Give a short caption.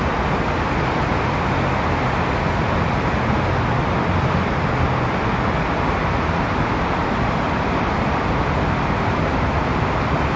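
Steady rushing noise on a rail transit station platform, unchanging in level throughout.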